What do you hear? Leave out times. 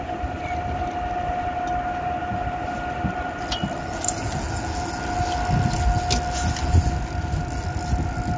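Steady mechanical whine over a low rumble from the fishing boat's running machinery.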